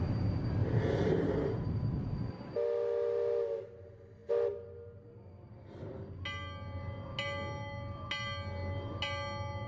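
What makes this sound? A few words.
steam whistle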